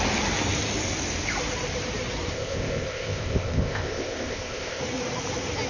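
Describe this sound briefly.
Traffic on a wet city street.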